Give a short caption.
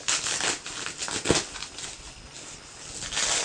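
Hook-and-loop (Velcro) padded dividers inside a camera backpack being pulled loose and pressed back into place: several short ripping and rustling strokes of nylon.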